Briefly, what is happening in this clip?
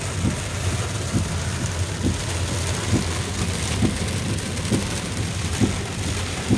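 Inside a car driving on a flooded highway in heavy rain: steady engine and road noise with tyre hiss on wet pavement and rain beating on the car. A burst of hiss opens it.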